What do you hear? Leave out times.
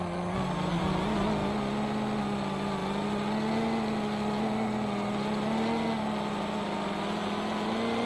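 Brushless motors and propellers of a scratch-built Whaka Battle-H FPV quadcopter, heard from on board, buzzing steadily in flight. The pitch shifts with throttle.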